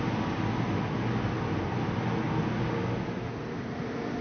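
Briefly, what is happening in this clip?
Steady machinery hum of a commercial kitchen's ventilation fans and refrigeration, with a few held tones.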